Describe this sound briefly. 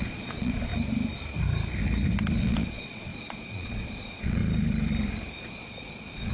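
Lions growling and snarling at one another while feeding together on a carcass.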